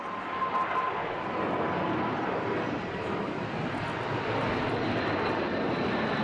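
Boeing 777 twin jet engines at takeoff thrust as the airliner lifts off, a loud steady roar. A thin whine fades out about a second in, and a fainter higher whine comes in near the end.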